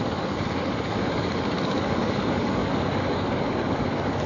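A fishing boat's engine running steadily as the boat passes close offshore, over a haze of sea and wind noise.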